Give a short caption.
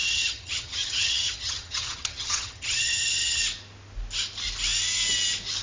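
Lego Mindstorms robot motors whirring in quick bursts, each rising and falling in pitch, as the robot turns and tips a Rubik's cube, with clicking and rattling from the cube and plastic gears.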